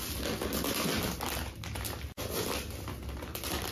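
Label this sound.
plastic bag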